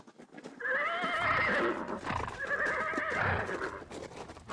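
A horse whinnying twice: two long, wavering calls, each about a second, over a scatter of short clicks.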